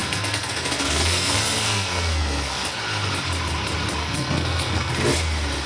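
Vespa two-stroke engine running through a Franz exhaust with its restrictor removed, at full unrestricted loudness, revved up and down a few times.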